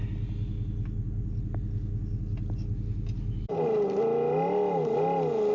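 Pickup truck engine: a steady low rumble with a few faint clicks, then, after an abrupt cut about three and a half seconds in, the engine pulling under load as it tows a chain-drawn drag harrow, its pitch wavering up and down.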